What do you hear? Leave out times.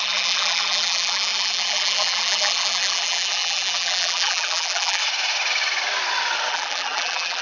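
Light super class pulling tractor's engine running flat out under load through a pull, a loud, steady high-pitched whine.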